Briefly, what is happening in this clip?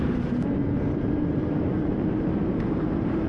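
Kawasaki ZX-10R inline-four engine running under way, over a steady rush of wind and road noise.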